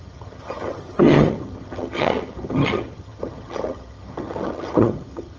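A karateka's bare feet stamping and shifting on a wooden floor, with his gi snapping on the techniques of the kata Tekki Nidan. One loud, sharp thud comes about a second in, followed by several softer thuds and swishes.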